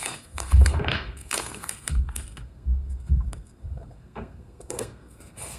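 Washi tape and paper being handled on a planner page: a run of small clicks, crinkles and taps, with a dull thump about a second in.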